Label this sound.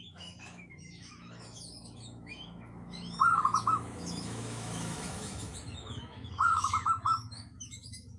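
dove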